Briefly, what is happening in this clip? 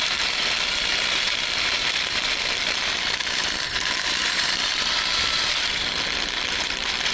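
Electric drill motor running in bursts as the trigger is pressed and released.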